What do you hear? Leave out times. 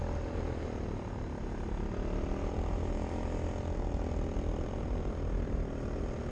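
Irbis Dingo T150 compact snowmobile's small engine running under load while driving through deep snow.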